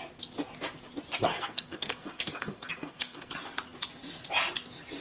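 Close-up eating sounds: wet chewing and lip smacks over boneless chicken feet and hot-and-sour noodles, with chopsticks clicking against bowls, and a longer hissing slurp a little after five seconds in.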